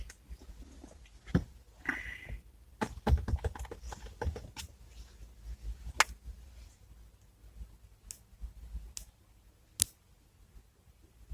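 Fingers tapping and handling a smartphone: faint, irregular clicks and knocks, with a brief rustle about two seconds in.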